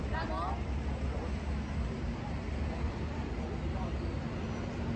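Steady low rumble of city traffic, with a brief voice about half a second in.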